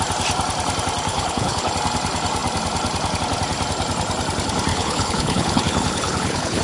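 Honda Future Neo FI 125's fuel-injected single-cylinder engine idling with a steady, even beat. Its running is very quiet, the sign of a healthy, original engine.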